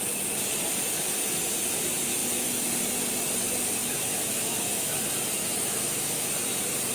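Steady hum and whoosh inside a C751B MRT train car, with a few faint level tones and no rising or falling motor whine.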